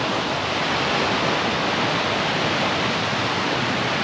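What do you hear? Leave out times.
Gulf surf breaking on a sandy beach.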